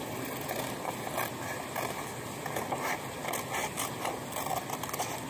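Scissors cutting paper: a run of irregular short snips.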